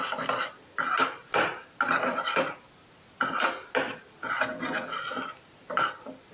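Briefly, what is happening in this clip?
Spoon stirring melted chocolate in a small stainless-steel bowl: irregular scraping strokes against the bowl's sides, with a few sharp clinks of spoon on metal.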